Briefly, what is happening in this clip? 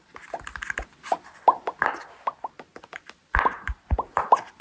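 Round silicone pop-it fidget toy, its bubbles pushed through one after another by fingers.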